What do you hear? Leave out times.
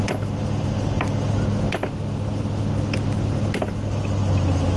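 Hand hammer striking a steel chisel held against a railway rail: six sharp metallic clinks at irregular gaps, plus one fainter tap, each with a brief high ring. A steady low hum runs underneath.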